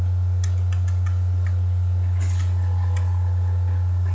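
A steady low hum, with a scatter of faint small clicks in the first couple of seconds and a brief faint rustle about two and a half seconds in.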